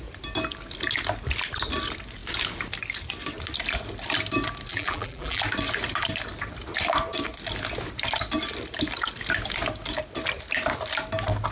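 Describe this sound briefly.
Hands squeezing and kneading clear, water-like 'fake water' slime.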